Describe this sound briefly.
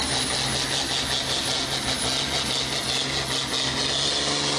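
International hot stock pulling tractor's turbocharged diesel running at full throttle under the load of a pulling sled, with a high turbo whistle over the engine note.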